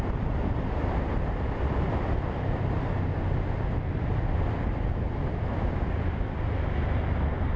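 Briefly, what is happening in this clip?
Wind buffeting the microphone of a camera on a moving motorcycle, with the motorcycle's engine and road noise running underneath.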